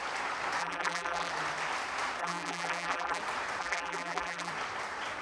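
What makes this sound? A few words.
applause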